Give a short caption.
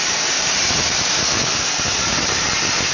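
A 105 A Hypertherm plasma torch cutting mild steel sheet, giving a harsh, crackling hiss of arc and air jet.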